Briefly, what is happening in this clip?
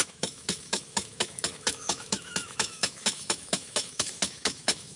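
A machete blade chopping into hard-packed dirt to dig out a small hole.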